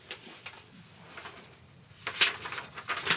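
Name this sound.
paper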